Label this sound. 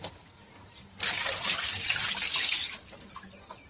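water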